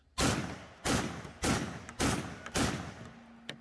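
Max Arms HDM 1050 12-gauge semi-automatic shotgun firing five rapid shots, a little over half a second apart. Each blast has a short echoing tail, and the gun cycles each round on low-brass shells rather than the recommended high brass. A light click follows near the end.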